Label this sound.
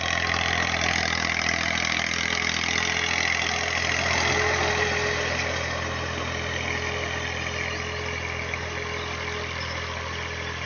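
tractor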